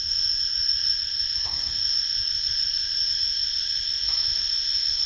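Steady, high-pitched insect chorus droning without a break, with two faint taps a few seconds apart.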